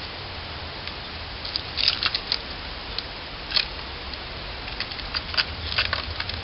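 Soft crackling rustles in dry leaf litter and grass, in a few short clusters about one and a half seconds in and again around four and a half to five and a half seconds in, over the trail camera microphone's steady hiss and low hum.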